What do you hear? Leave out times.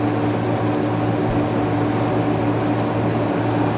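Potato harvester running steadily in the field.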